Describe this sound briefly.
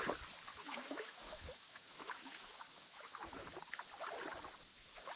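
A loud, steady high chorus of cicadas, with water swishing and sloshing irregularly as someone wades through a shallow river.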